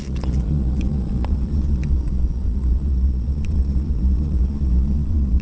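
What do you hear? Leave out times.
Jet airliner heard from inside the cabin as its engines spool up for takeoff.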